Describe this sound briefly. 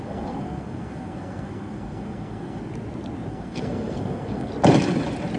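Steady background noise broken by two loud, sharp bangs.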